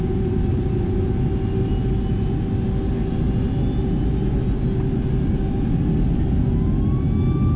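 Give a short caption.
Boeing 757-200's jet engines at takeoff power during a takeoff, heard from a window seat inside the cabin.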